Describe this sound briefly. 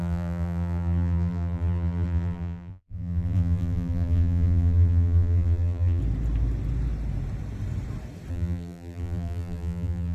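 A classic BMW coupe's engine running as the car rolls slowly past, with a steady low hum.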